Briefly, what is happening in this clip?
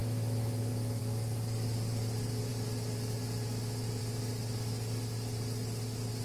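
A combine harvester's engine running with a steady hum.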